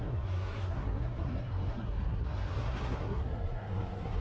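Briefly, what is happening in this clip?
Boat under way at speed on a 300 hp outboard: wind buffeting the microphone and water rushing in the wake over the outboard's steady low drone.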